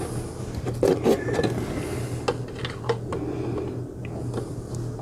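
Light clicks and taps of plastic being handled, a paintbrush and a cut plastic bottle against a plastic enclosure, with a sharper pair about a second in and a few softer ticks later, over a low steady hum.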